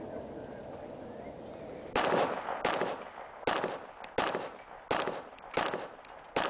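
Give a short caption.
Pistol shots.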